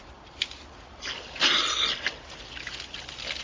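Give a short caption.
A newly installed frost-free sillcock is opened.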